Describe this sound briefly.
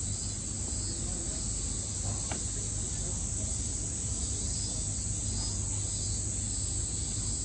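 Steady, high-pitched drone of cicadas singing in chorus, with a low rumble underneath.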